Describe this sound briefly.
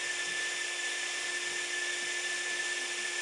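ComMarker Omni 1 UV galvo laser engraver running while it marks steel: an even hiss with a thin, steady high whine and a fainter lower hum that hold unchanged.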